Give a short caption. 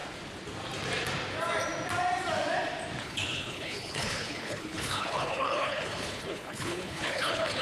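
Basketball game on a hardwood gym floor: the ball bouncing and players' sneakers squeaking in short high chirps, with players' voices and shouts throughout, all echoing in a large hall.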